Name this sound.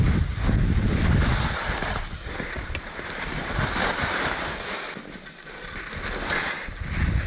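skis on snow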